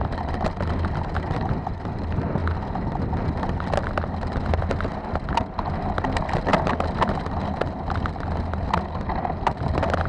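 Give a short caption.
Mountain bike riding over a bumpy grass-and-dirt track, picked up by a camera mounted on the bike: steady tyre rumble and constant rattling.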